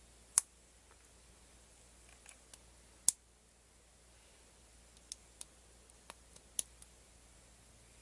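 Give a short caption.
LEGO Technic plastic parts being handled and pressed together: irregular sharp clicks as pins and connectors snap into place.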